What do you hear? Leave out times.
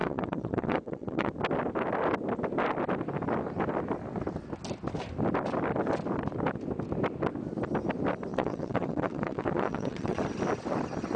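Wind buffeting the microphone, a steady rough rumble.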